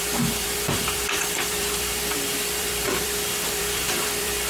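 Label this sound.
computer parts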